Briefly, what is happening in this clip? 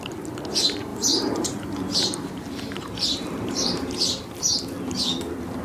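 Shetland sheepdog licking at a lollipop.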